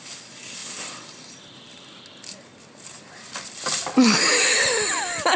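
Dry leaves rustling and crackling as a handful is dropped into a plastic green-waste bin. This starts suddenly about four seconds in, after a quiet stretch, and ends in a few sharp clicks.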